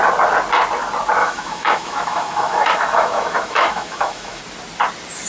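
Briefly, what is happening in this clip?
Kitten batting a plastic ball around a circular ball-track cat toy: the ball rattles as it rolls round the plastic track, with a series of sharp clacks as it is struck.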